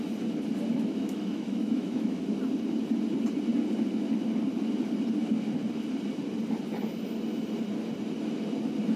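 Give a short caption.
Steady rumble of an economy-class passenger train carriage running at speed, heard from inside the carriage, with a few faint clicks from the running gear.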